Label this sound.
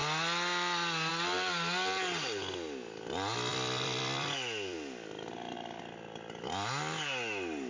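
chainsaw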